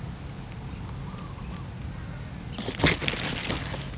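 A short burst of crackling, crunching clicks about three seconds in, as crisp food is bitten and handled close to the microphone, over a steady low wind rumble on the microphone.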